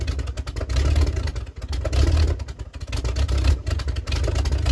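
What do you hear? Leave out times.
Engine of a single-engine modified pulling tractor running on its cracked open exhaust pipes, first start after sitting two years. It is loud and rough.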